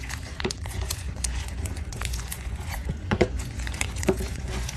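Sticky fluffy slime of clear glue, shaving foam and activator being stretched and folded in a bowl, giving irregular small crackles and pops as it pulls apart; the slime is just coming together after extra activator.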